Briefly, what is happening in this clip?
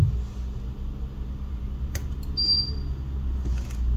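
Light handling noises of small-scale repair work.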